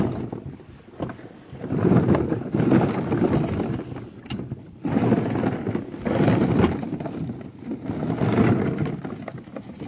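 Plastic duck decoys rustling and knocking together as they are handled on their cords, in several rough swells of a second or more each.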